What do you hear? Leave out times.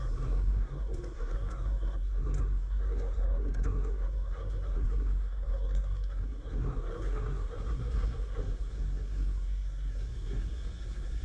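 Toyota four-wheel drive driving slowly over rough lava rock: a steady heavy low rumble from the engine and tyres, with scattered small knocks and rattles throughout.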